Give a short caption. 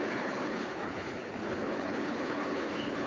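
Inside an R160A subway car running at speed: a steady, loud rumble of wheels on rail, with a steady low hum and a faint high squeal that comes and goes.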